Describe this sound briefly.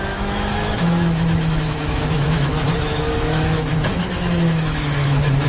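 In-cabin sound of a Skoda Fabia R5 rally car's turbocharged 1.6-litre four-cylinder engine driven hard, its pitch climbing and dropping again and again as it accelerates through the gears and lifts for corners.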